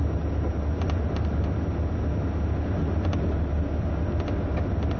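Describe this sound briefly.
Train running along the track, heard from the driver's cab.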